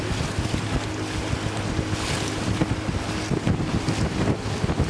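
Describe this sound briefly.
Motor boat's engine running at a steady drone while the hull moves through choppy river water, with wind buffeting the microphone and a couple of louder splashes.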